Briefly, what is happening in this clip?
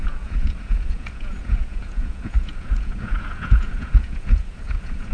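Mountain bike rolling down a rough, rocky dirt trail, heard from a mounted action camera: wind rushing on the microphone with frequent irregular low knocks from the bumps.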